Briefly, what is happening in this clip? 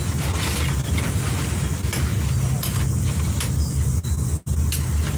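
Rustling and scattered sharp clicks of camping gear being handled and packed away, over a steady low hum.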